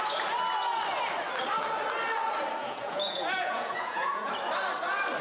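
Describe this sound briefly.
Basketball game sounds in a gym: a ball being dribbled on the hardwood court and sneakers squeaking, with voices from players and spectators throughout.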